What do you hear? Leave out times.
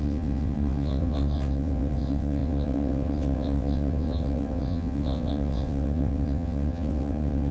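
Freight locomotive running under way, heard from the cab: a steady rumble with a constant low drone, and clusters of short faint high chirps now and then.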